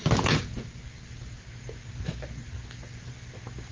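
Two sharp clicks of hard phone cases knocking together as phones are handled in a pile, then near quiet with a few faint taps.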